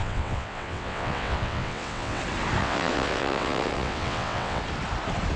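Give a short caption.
Whitewater river rapids rushing and splashing over the nose of an inflatable paddleboard, a steady roar that swells and eases as the board rides the waves, with wind buffeting the camera microphone.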